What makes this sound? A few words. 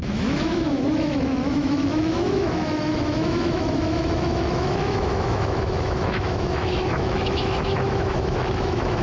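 drone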